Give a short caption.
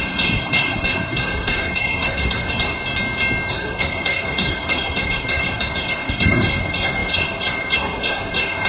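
Metra commuter train approaching on diesel power. A rapid, steady ringing from a grade-crossing bell comes first.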